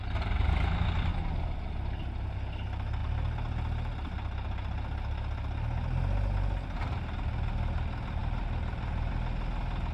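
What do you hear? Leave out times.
The diesel engines of a Swaraj 744 FE tractor and a JCB backhoe loader run hard under load as the loader's bucket pushes the soil-laden trolley out of the mud.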